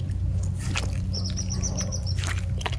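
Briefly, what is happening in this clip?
Sulcata tortoise biting into and chewing wet watermelon flesh: irregular crisp crunches and wet squelches, over a steady low hum.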